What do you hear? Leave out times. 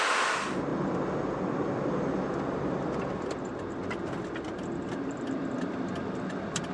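A kei van driving, its road and engine noise a steady low rumble.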